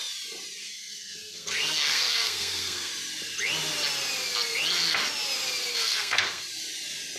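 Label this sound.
electric planer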